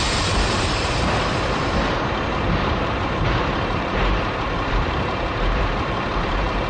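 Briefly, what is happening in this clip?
A 1950s–60s German diesel engine running.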